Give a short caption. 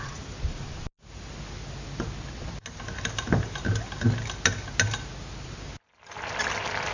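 Kohlrabi cubes in coconut milk simmering in a pan, a steady bubbling hiss.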